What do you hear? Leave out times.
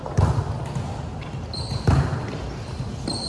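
A volleyball being struck in a rally.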